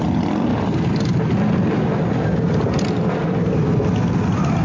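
Many V-twin cruiser and bagger motorcycles riding slowly past at once, their engines running together in a steady, loud, low din.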